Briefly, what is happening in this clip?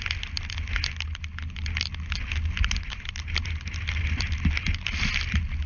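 Strong wind buffeting the microphone with a deep rumble, over the rush of sea water streaming past the hull of a sailing yacht heeled in rough water. A dense, irregular crackle of small clicks and knocks runs throughout.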